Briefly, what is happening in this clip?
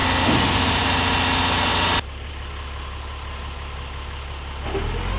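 Heavy military truck's diesel engine running steadily.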